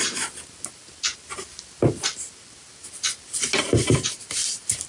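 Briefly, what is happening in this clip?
Pencil scratching on paper in short strokes, with several dull knocks of objects being handled on the table.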